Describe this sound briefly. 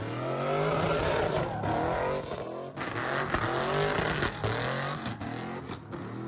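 Chevrolet Silverado pickup doing burnouts and donuts: its engine revs up and falls back over and over while the spinning rear tires squeal and smoke.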